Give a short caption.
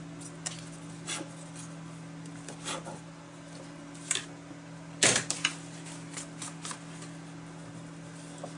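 Paper card being handled and moved on a cutting mat: a scatter of short rustles and taps.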